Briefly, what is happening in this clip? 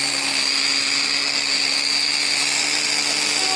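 The small engine of a G scale live diesel model locomotive running steadily with a high, even mechanical whine.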